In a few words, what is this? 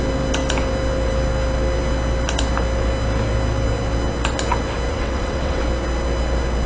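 computer mouse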